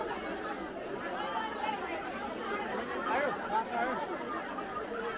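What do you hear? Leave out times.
A large, tightly packed crowd, mostly women and girls, chattering and calling out all at once in a dense, continuous babble of voices.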